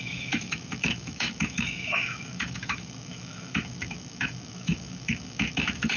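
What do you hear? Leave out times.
Typing on a computer keyboard: quick runs of key clicks with short pauses between them.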